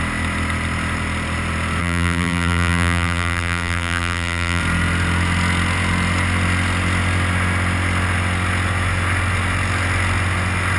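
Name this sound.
ATV engine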